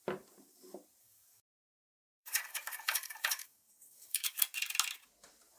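Handling a wood-burning pen: a couple of soft knocks, then a run of small metallic clicks and scrapes as a brass burner tip is screwed into the pen's barrel, ending in a soft rustle.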